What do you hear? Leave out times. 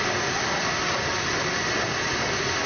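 Liberty Ship's triple-expansion reciprocating steam engine running in its engine room: a loud, steady mechanical din with a faint high whine over it.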